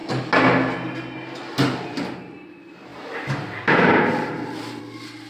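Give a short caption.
Kitchen cabinet drawer holding a stainless-steel wire basket, pulled out and pushed shut on its runners several times.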